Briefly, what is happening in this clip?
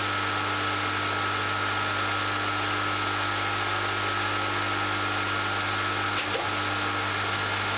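Schaublin 102 precision lathe running steadily with a low hum and a few higher whining tones, turning a brass wheel blank to size.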